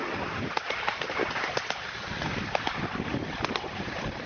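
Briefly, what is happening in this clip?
Wheels of a pedal-powered recumbent rail vehicle rolling and rattling along a miniature railway track, with frequent sharp clicks and knocks. Wind buffets the microphone.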